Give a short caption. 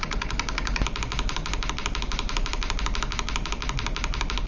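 Continuous fast typing on a mechanical keyboard fitted with stock tactile switches, heard as a dense stream of keystrokes.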